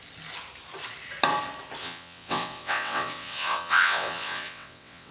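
Metal spoon stirring chicken pieces in thick masala in a stainless steel kadai, scraping and clinking sharply against the pan about four times, over a light frying sizzle.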